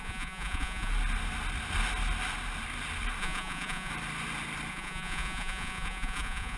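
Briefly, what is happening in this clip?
Honda Africa Twin motorcycle engine running under way on a dirt trail.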